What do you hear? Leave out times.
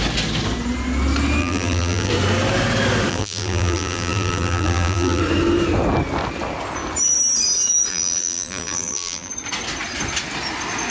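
Garbage truck at work at the curb: its engine revs up and down.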